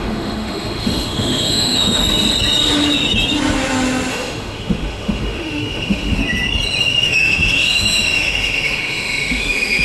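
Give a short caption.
Train brakes squealing.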